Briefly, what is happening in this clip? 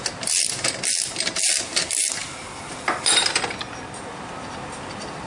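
Hand ratchet wrench clicking in short strokes.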